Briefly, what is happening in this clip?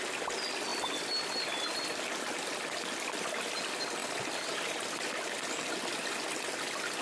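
Water trickling and running steadily, with a few faint high chirps a handful of times.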